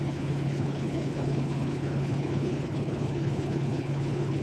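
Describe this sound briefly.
Steady mechanical drone from a running engine or machine: a constant low hum over an even rushing noise, unchanged throughout.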